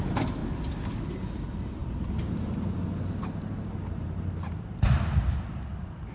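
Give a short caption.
Fireworks going off.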